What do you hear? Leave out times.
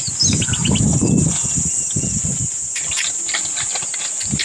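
An African elephant feeding close by.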